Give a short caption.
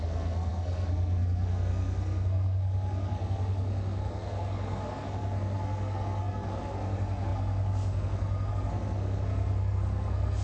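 Class 67 diesel locomotive pulling away with a train of coaches.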